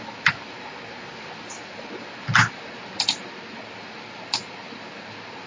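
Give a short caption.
Computer mouse clicking.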